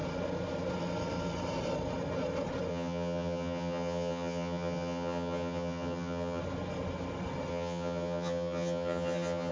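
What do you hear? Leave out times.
Bobcat skid-steer loader's diesel engine running steadily at one even pitch, heard from inside the operator's cab.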